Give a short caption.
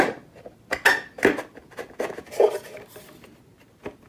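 Handling noise of a metal power supply unit being fitted into a 3D-printed plastic box: irregular clicks, knocks and scraping of metal and plastic.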